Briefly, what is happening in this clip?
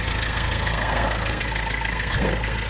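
David Brown 1390 tractor's diesel engine idling steadily.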